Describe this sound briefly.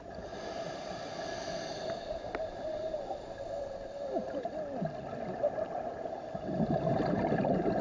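Scuba breathing through a regulator, heard underwater.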